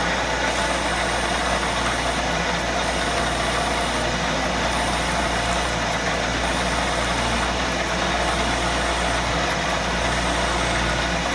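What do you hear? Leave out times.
Milling machine spindle running as the cutter machines a hole into an aluminium part.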